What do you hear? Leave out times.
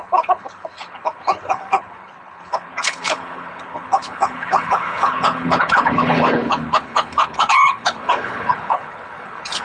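A flock of chickens clucking continually, with a rake scratching through old straw bedding on the coop floor.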